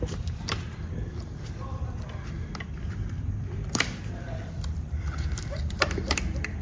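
Diagonal cutters snipping plastic zip ties off a motorcycle's wiring harness: scattered sharp clicks about a second or two apart, with the rustle of cables being handled, over a low steady hum.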